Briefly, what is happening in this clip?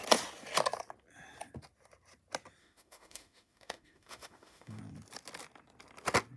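Clear plastic packaging tray of a model airliner being handled and worked open: crinkling and crackling plastic with sharp snaps and clicks.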